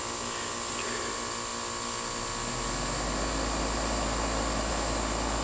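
A 2003 American Standard Allegiance 12 central air-conditioner's outdoor unit humming steadily. About two and a half seconds in, the condenser fan comes back on and a louder rush of air joins the hum. The owner takes the fan's on-off cycling for a low ambient kit at work.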